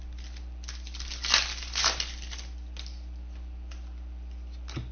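Trading cards and foil pack wrappers being handled, with rustling and crinkling a second or two in and a light click near the end, over a steady low hum.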